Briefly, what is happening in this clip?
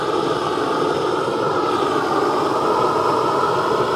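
Long-handled propane torch burning with a steady roar as its flame chars the surface of a chainsaw-carved wooden pumpkin.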